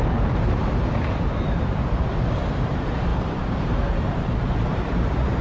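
Steady road-traffic noise of a busy city square, mixed with wind rumbling on the microphone. The sound drops out for a split second at the very start.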